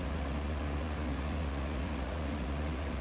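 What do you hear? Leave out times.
Steady rushing of river water over rocks.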